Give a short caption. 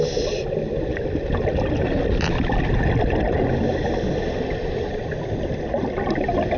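Scuba divers' regulator exhaust bubbles gurgling and rumbling underwater, heard through a camera's waterproof housing, swelling and easing with each exhalation.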